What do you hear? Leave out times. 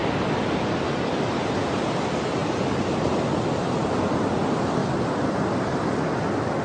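Ocean surf.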